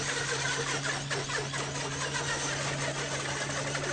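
Basher BSR 4WD rally RC car running at speed across water: a steady high electric-motor whine mixed with a hissing spray of water from its wheels.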